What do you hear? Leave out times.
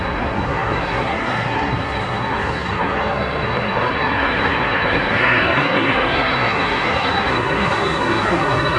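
Boeing 747-400 freighter's four jet engines at taxi power.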